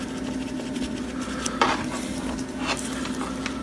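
Wet cotton swab of a silver brush-plating pen rubbing and dabbing on a small metal part, with a few soft clicks of the part being handled, the sharpest about two seconds in. A steady low hum runs underneath.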